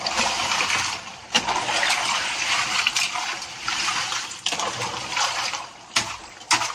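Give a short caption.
Ice water sloshing and splashing in a chest freezer as loose ice chunks are stirred and lifted with a wooden spatula, with several sharp knocks of ice and tools among the splashing.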